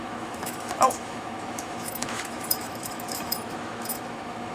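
Two cats play-fighting: light jingling and clinking, typical of a collar, at scattered moments, and a short falling squeak from one of the cats about a second in.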